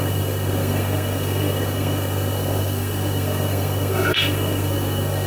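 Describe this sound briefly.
A man tasting a mouthful of stout.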